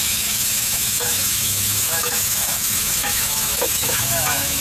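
Sausages, bacon, an egg and a patty sizzling steadily on a hot flat-top griddle, with a handful of sharp clicks and scrapes of a metal spatula against the plate.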